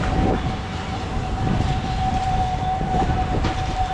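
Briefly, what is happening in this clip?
A tram running close by.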